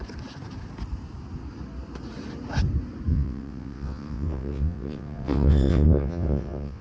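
Low handling rumble on a handheld microphone with a few light clicks. About five and a half seconds in comes a loud clatter lasting under a second as the front trunk lid (hood) of a 1994 Volkswagen Beetle is unlatched and lifted open.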